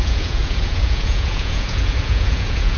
kinzweiler, kinzweiler burg, am teichzufluss
ein kleiner flacher burgteich am nachmittag, das plätschern des offenen teichzuflusses, verkehrsgeräusche im hintergrund
soundmap nrw: social ambiences/ listen to the people - in & outdoor nearfield recordings